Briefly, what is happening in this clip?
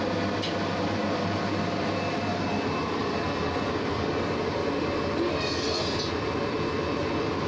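Air compressor running steadily with a low hum, supplying air to a pneumatically driven screen printing machine.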